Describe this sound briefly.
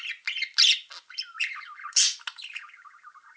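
Budgerigars chattering: a steady stream of short, sharp chirps and squawks, with a few brief lulls.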